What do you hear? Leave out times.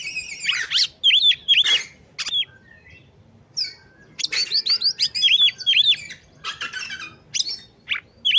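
Oriental magpie-robin singing.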